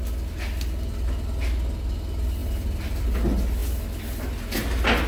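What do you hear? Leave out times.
A cow shifting its hooves on the straw-covered bed of a pickup truck during unloading: a few sharp knocks and thuds from its hooves and from the bed's metal rails, about four in all, over a steady low rumble.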